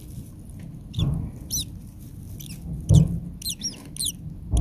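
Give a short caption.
Starling nestlings begging.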